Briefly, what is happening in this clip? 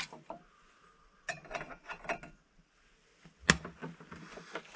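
Water being poured and sloshed, among sharp knocks and clicks of handled gear.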